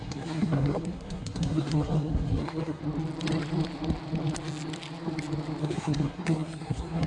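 A dense swarm of honeybees buzzing around their nest, a steady drone with light scattered taps over it.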